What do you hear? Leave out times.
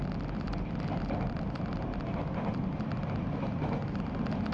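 Running noise heard inside a local train travelling at speed: a steady low rumble of the wheels on the rails, with a few faint clicks now and then.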